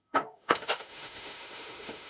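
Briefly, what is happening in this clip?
Thin plastic bag crinkling and rustling as it is handled, in long stretches broken by short pauses.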